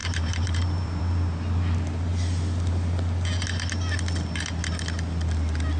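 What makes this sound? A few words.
Stirling engine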